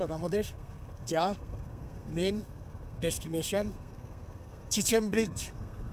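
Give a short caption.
Motorcycle engine running steadily, a continuous low rumble under a man's voice.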